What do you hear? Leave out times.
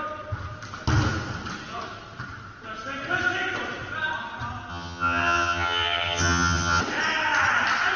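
Players calling and shouting to each other during an indoor football game in a sports hall.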